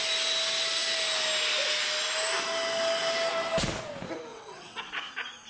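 Fan-driven avalanche airbag pack inflating: a loud, steady, high-pitched motor whine. About three and a half seconds in there is a sharp thud, then the whine falls in pitch and fades as the fan spins down.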